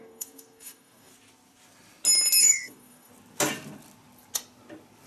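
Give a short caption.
Metal tools and parts clanking and knocking against each other.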